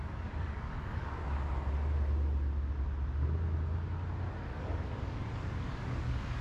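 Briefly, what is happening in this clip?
Busy city street traffic: cars and heavier vehicles running and passing, a steady wash of engine and tyre noise with a deep engine rumble that swells several times.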